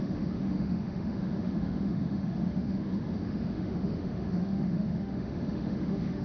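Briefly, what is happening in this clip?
Steady cabin noise of a twin-engine jet airliner in descent: the engines and the airflow past the fuselage make an even, low rumble, heard inside the cabin over the wing.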